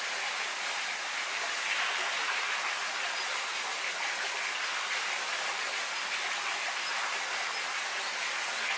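Steady, even background noise like a hiss, with no distinct hits or voices standing out.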